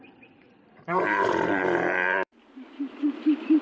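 A dromedary camel gives one drawn-out call of a little over a second, wavering in pitch, that breaks off sharply. Near the end a small owl starts a quick series of low hoots, about four a second.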